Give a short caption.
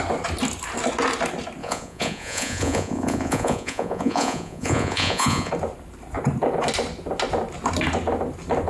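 Hands fitting a stepper motor and its 3D-printed plastic clamp onto a Dobsonian's ground board: irregular clicks, knocks and rubbing as the clamp is pressed down and forward to tension the azimuth drive belt.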